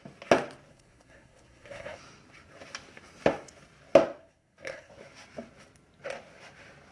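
Hands squeezing and mixing crumbly dumpling dough in a bowl: soft, crunchy squishing, with a few sharp knocks, the loudest about three and four seconds in.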